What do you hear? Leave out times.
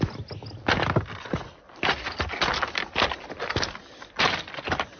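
A hiker's footsteps on a mountain trail.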